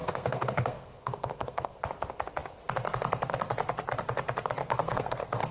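DAREU A104PRO FLEX full-size mechanical keyboard with silent Mustard switches and foam sound dampening being typed on quickly: a fast run of soft, muted keystrokes. There is a short pause a little over half a second in and a longer one around one and a half to two and a half seconds in.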